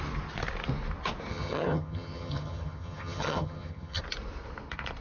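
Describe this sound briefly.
Racing harness being buckled up: metal latch plates clinking and clicking into a cam-lock buckle, with webbing and hardware knocking about.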